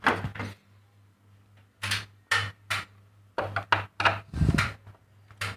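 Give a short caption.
Screwdriver clicking and knocking against the black plastic housing inside an air conditioner's indoor unit: irregular sharp clicks.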